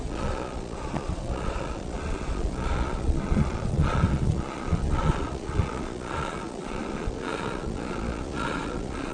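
A hiker breathing hard and fast from the exertion of climbing, faint and regular at about two breaths a second.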